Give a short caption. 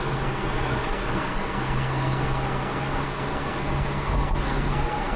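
City street traffic noise: a steady low engine hum that comes and goes, with a few sharp knocks.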